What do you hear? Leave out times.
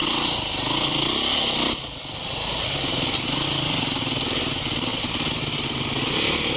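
Off-road motorcycle engines working up a rocky trail, the throttle opening and easing off continually.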